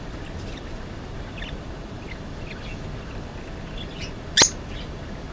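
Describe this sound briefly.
A budgerigar in a wooden nest box making faint, short chirps now and then.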